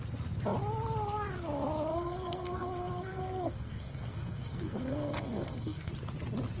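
A cat gives one long drawn-out meow lasting about three seconds, with a dip in pitch before it holds steady. A shorter meow follows about four and a half seconds in, with a few faint clicks around it.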